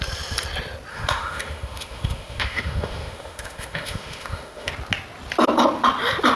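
Two people eating instant noodles with forks: small clicks of forks against plates and low chewing sounds, with a brief vocal sound from one of them about five and a half seconds in.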